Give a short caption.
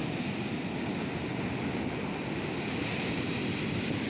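Sea surf breaking and washing up a beach.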